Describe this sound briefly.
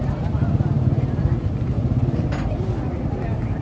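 A large engine running steadily with a low, even rumble, under the chatter of a crowd of onlookers, with a few brief clicks.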